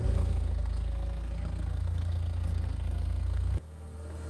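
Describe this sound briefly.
Engine of an International Harvester loader tractor running steadily under way.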